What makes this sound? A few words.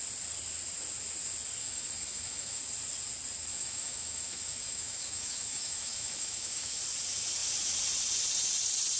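insects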